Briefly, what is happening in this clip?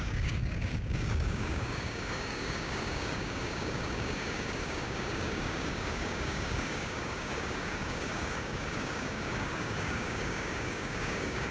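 Steady rushing wind noise on the microphone of a camera mounted outside a snorkel-equipped 4x4 driving fast over flat ground, with the vehicle's running and tyre noise beneath.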